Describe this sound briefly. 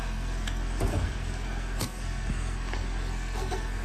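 The Jeep Grand Cherokee's 3.0-litre V6 turbodiesel engine idling with a steady low hum.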